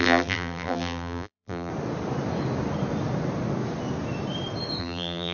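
Animal vocalizations during a wrestling fight for about two seconds, cut off abruptly. A steady hiss of outdoor noise follows, with a few faint high chirps near the end.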